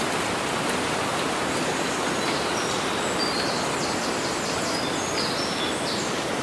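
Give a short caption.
Forest ambience: a steady wash of wind through the leaves.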